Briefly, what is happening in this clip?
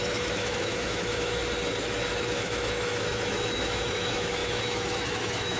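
Electric hand mixer running steadily, its beaters whipping powdered whipped-cream mix with cold milk in a glass bowl so that it thickens. A steady motor whine.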